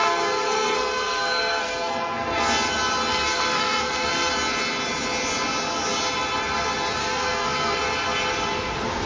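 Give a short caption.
Freight train horn on the lead GE B40-8 locomotive, sounded in three long blasts, the last one the longest, over the rumble of the passing locomotives.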